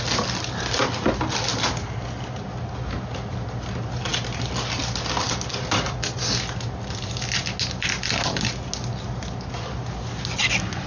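Intermittent crinkling and crackling as trading cards and their foil and plastic packaging are handled, coming in scattered short clusters over a faint steady low hum.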